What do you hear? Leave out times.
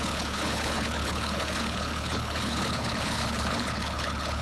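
Tractor engine running loud and steady while driving a rotavator tilling the ground, with a steady high whine over the engine.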